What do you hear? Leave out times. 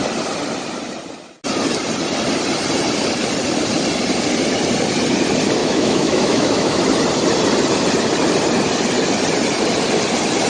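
Ocean surf breaking and washing up a sandy beach as a steady rushing noise.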